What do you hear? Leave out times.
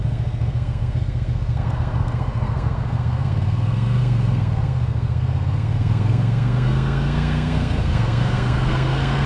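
A 1985 Honda VT250F Integra's 250 cc V-twin engine runs steadily under way.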